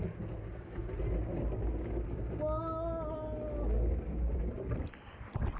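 Rider sliding fast down an enclosed waterslide tube: rushing water and the body rubbing along the tube with a low rumble, a brief held shout about two and a half seconds in, and a burst of splashing near the end as the rider drops into the pool.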